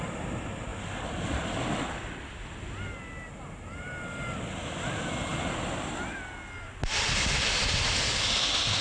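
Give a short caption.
Small sea waves breaking and washing up on a beach, a steady surf wash.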